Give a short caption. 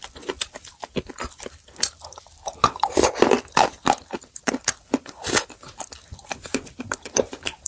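Pieces of dry Turkestan clay coated in clay paste bitten and chewed close to the microphone: sharp crunches and crackles, loudest in three bursts of biting, with quieter chewing between them.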